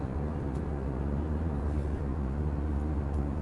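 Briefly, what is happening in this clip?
Airliner cabin noise in flight: the steady low rumble of the jet engines and rushing air, heard from inside the cabin at a window seat.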